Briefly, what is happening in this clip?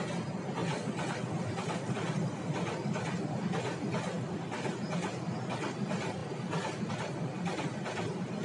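Long freight train of tank wagons passing close at speed: loud steady wheel-on-rail noise with a rapid clickety-clack of wheels over the rail joints.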